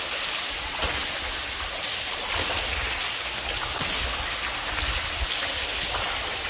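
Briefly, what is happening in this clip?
Water falling in drops and spray.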